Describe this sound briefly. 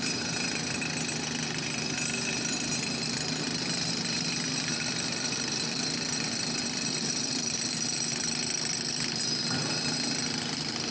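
Jackhammer breaking up the street surface at a roadworks site, hammering steadily.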